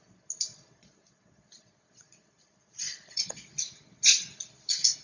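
Short, sharp clicks and light scrapes of metal lab-stand parts and a small heating device being handled and set in place under a vessel of water, about eight in all, bunched in the second half.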